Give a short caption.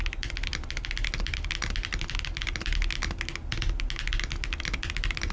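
Typing on a clacky GAS67 65% mechanical keyboard.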